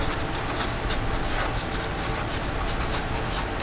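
Felt-tip marker writing on paper: a quick, irregular run of short scratchy strokes as words are handwritten.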